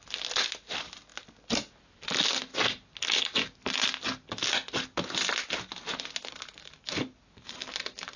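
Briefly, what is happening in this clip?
Hands squeezing, poking and stretching soft, creamy slime, making irregular sharp clicks and pops.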